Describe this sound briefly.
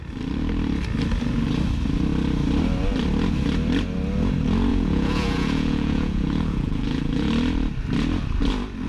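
Enduro dirt bike engine running hard, revving up and down as the throttle is worked, with clatter and knocks from the bike over rough ground.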